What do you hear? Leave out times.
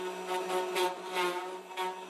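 Router motor on a gunstock duplicating carver running with a steady whine while cutting English walnut.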